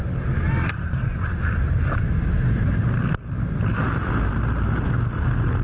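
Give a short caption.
Loud, steady rush of wind and small-plane engine noise buffeting a helmet or cabin camera's microphone.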